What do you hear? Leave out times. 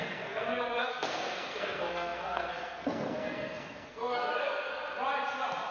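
Indistinct chatter of several voices echoing in a large hall.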